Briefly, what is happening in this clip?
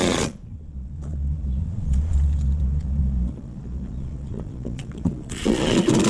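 Milwaukee cordless drill spinning up with a quickly rising whine.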